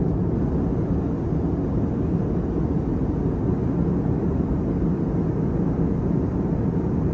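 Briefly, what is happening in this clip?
Steady drone inside the cabin of an Airbus A321neo at cruise: its CFM LEAP-1A turbofans and the airflow over the fuselage make an even, deep rushing hum. A couple of faint clicks break it briefly.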